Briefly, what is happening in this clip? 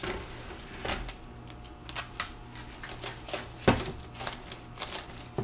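Plastic cling wrap being pulled from its box and pressed crinkling around the rim of a metal mixing bowl: a run of small irregular crackles and taps.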